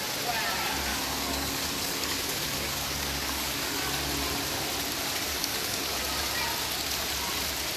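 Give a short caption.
Background chatter of a crowd of children and adults playing, over the steady rush of running water from water-play tables and fountains, with a low steady hum underneath.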